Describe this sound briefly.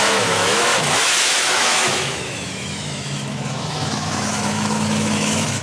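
Monster truck engines idling and revving, the pitch climbing and falling with the throttle.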